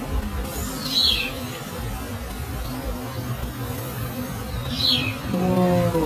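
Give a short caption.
Honeybee swarm buzzing faintly, with single bees droning past close by now and then, their pitch sliding as they pass.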